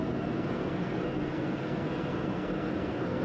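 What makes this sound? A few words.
tractor engine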